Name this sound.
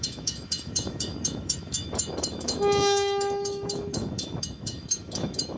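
level crossing bell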